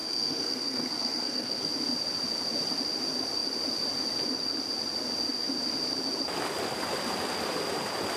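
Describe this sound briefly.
A rocky forest stream rushing over stones in small rapids, a steady wash of water.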